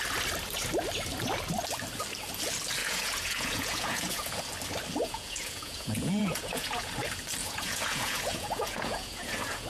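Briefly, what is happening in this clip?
Clothes being hand-washed in a plastic basin of water, with irregular splashing and sloshing, while water runs from a pipe into an overflowing bucket.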